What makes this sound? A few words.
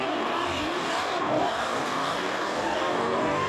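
race car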